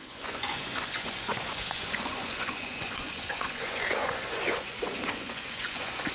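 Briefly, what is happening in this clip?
Slices of grilling cheese sizzling and crackling on a hot electric grill plate, with many small pops.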